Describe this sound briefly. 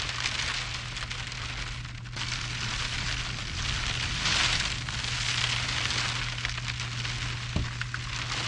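Heavy rain pouring down on the roof of a pickup truck's covered bed, heard from inside as a dense, uneven hiss that swells and eases, over a steady low hum.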